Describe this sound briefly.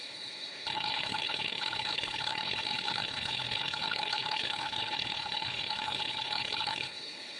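Conner CFS425A 3.5-inch IDE hard drive (single platter, 3600 rpm).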